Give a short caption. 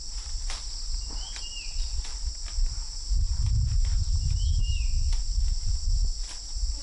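Steady high-pitched insect chorus.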